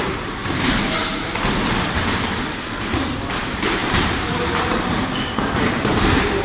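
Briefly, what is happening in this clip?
Irregular thuds of gloved punches and kicks landing during kickboxing sparring, several pairs at once over a constant background of footwork and movement.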